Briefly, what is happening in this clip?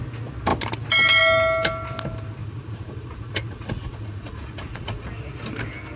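Clicks and knocks of a hand working at a car's under-dash fuse box.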